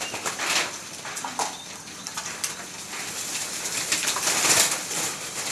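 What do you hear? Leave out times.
Domestic pigeons cooing, with several bursts of wing flapping.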